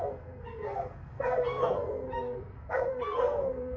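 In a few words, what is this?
dog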